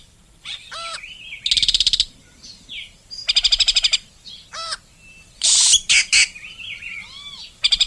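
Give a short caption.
Birds calling.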